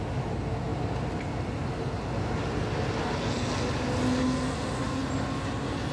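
Steady low engine rumble, with a faint humming tone that grows stronger and rises slightly about four seconds in.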